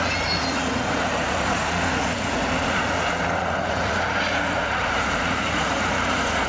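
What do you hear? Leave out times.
Zeppelin NT airship's piston engines and propellers running steadily as the airship hovers low on its landing approach.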